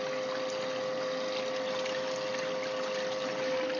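Water running steadily through a small recirculating sluice box with Vortex Trap riffles, with a steady hum from its small electric water pump.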